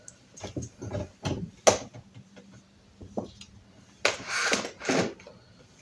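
Light handling noises: scattered small clicks and taps, with two short rustling sounds about four and a half seconds in.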